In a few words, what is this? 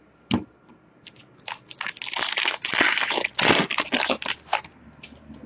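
card wrapper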